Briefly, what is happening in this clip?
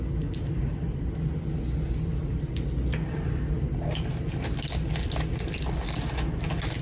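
Rustling, clicking and crinkling as a hand rummages through small items inside a zippered pouch, in two bouts.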